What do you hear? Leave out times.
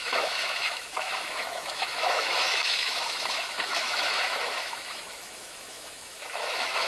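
Water splashing and sloshing as African elephants bathe and wallow in a waterhole, coming in uneven surges with quieter stretches in between.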